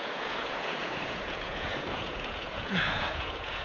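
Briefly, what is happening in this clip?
Sea waves washing and breaking against rocks just below.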